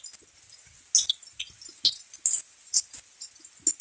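Light, gentle rain with drops dripping close by, heard as scattered, irregular soft ticks and taps.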